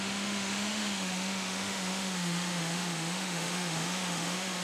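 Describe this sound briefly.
Turbocharged diesel engine of a limited pro stock pulling tractor at full throttle under heavy load as it drags a weight-transfer sled.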